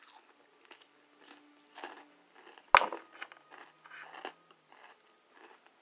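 A run of small, close-up clicks and crunching taps, with one sharp knock about two and a half seconds in that is much louder than the rest.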